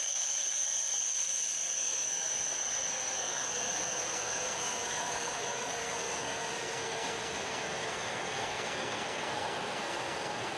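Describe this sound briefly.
E7/W7-series Shinkansen train moving slowly along a station platform: a steady, loud running noise with a high whine held on a constant pitch.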